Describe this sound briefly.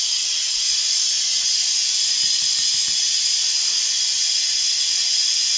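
A loud, steady hiss, even and unbroken, that cuts off abruptly.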